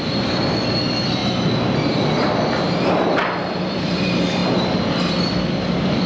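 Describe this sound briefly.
Sawmill machinery running loud and steady.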